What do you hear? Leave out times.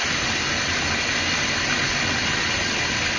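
Water from a sink tap gushing into the basin.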